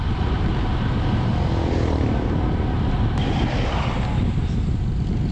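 Wind buffeting the camera microphone as a bicycle descends at speed: a loud, steady low rumble, with a single sharp click about three seconds in.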